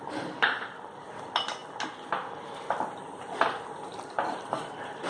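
Spatula stirring chicken in a kadai, scraping and clinking against the pan in about eight irregular strokes.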